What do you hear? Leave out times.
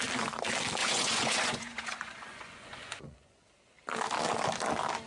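Car tyre rolling over a row of paper cups and crushing them.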